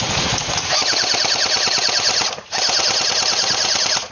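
Airsoft MP40 replica firing on full auto: a rapid, even rattle of shots in long bursts, with a short break about two and a half seconds in and another near the end.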